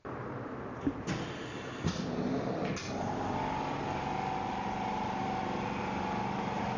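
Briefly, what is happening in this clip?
A machine hum with a few sharp clicks.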